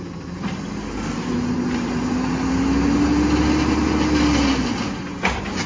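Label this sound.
garbage truck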